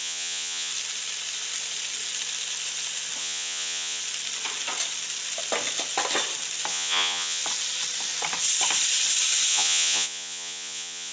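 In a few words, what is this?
frying food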